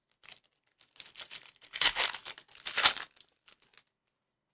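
Foil wrapper of a Panini Prizm football card pack being torn open and crinkled in a run of crackles, loudest about two and three seconds in.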